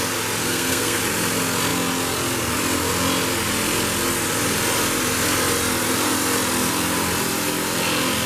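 Hose-fed air sander running steadily against a car's steel door, sanding down the patched paint and filler.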